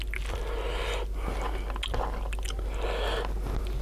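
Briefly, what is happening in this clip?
A person eating by hand close to the microphone: chewing and crunching of food, with a few sharp clicks.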